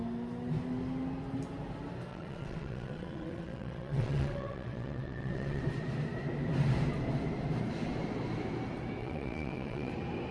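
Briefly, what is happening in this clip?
Taipei Metro C321 subway train heard from inside the car as it pulls away from a station: the traction motors whine in several tones that climb steadily in pitch as it gathers speed, over the rumble of wheels on rail.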